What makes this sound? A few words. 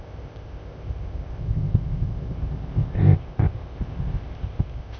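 microphone rumble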